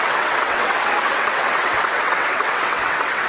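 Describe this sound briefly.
A crowd applauding steadily.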